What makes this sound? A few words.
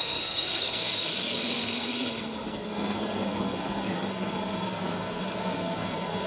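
bandsaw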